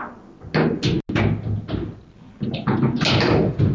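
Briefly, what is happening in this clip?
Table football in play: the ball and the player figures on the rods knock and clack in irregular clusters of sharp hits.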